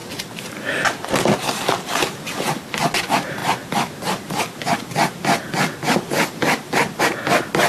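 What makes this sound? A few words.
paintbrush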